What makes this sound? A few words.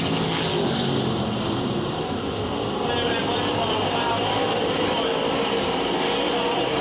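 race car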